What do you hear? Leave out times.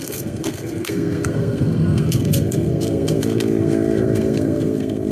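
A knife blade being forced down into a charred bamboo tube to split it, with repeated sharp cracks and snaps from the bamboo. A steady low hum runs underneath throughout.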